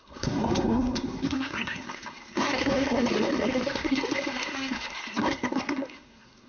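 Toilet flushing, recorded very close: a rush of water starts about half a second in, a second louder surge follows about two and a half seconds in, and it dies down to a faint trickle near the end.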